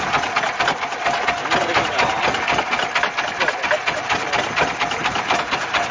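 Small boat engine running steadily at idle with a rapid, even chugging clatter.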